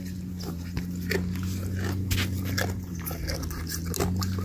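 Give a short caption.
A calf biting and chewing feed from a hand, with irregular crunches.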